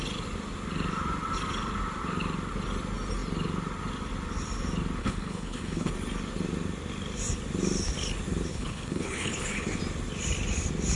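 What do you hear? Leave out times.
Siamese cat purring steadily and close up, the purr swelling and easing with each breath.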